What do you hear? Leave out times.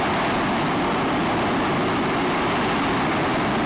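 F-35B Lightning II's jet engine and lift fan running at hover power during a vertical landing: a loud, steady roar with a faint whine on top.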